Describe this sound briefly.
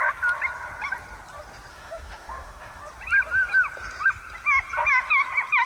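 A pack of deer hounds baying while running a deer.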